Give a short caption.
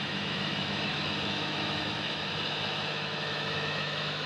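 John Deere 8360RT tracked tractor's six-cylinder diesel engine running steadily under heavy load as it pulls an eight-furrow plough, with its tracks and the soil moving beneath it and a steady high whine over the engine.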